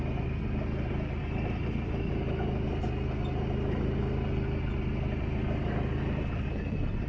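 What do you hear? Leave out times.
Off-road vehicle engine running steadily at an even, low speed, its pitch holding constant.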